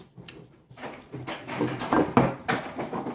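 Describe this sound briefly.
Close-up chewing and mouth sounds of someone eating a grilled hamburger, coming in irregular bursts, with some handling of the plate.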